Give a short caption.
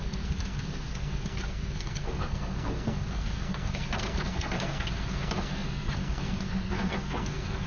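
Steady low drone of a fishing boat's engine, with gulls calling over it and a scatter of knocks and clatter as cod are handled in the net and chute on deck.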